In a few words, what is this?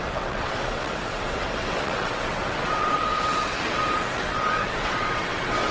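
reversing alarm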